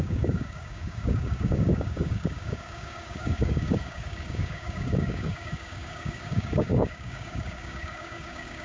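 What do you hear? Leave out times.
Vehicle engine idling steadily, broken by irregular low rumbles and thumps.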